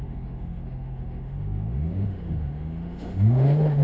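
Rock-crawler engine idling steadily, then revving in short rises and falls as the rig climbs a rock ledge. Near the end comes a louder rev that climbs and then drops away.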